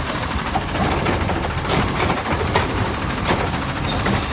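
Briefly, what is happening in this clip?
Natural-gas Autocar ACX rear-loader garbage truck running as it drives slowly past.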